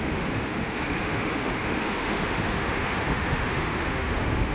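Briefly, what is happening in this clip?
Small sea waves breaking and washing up a sandy beach: a continuous surf hiss that swells and eases as the waves come in, with wind buffeting the microphone.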